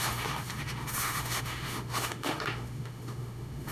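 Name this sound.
zipper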